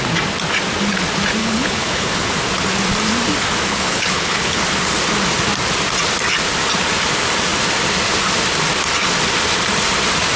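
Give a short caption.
A fly buzzing on and off over a steady outdoor rushing noise.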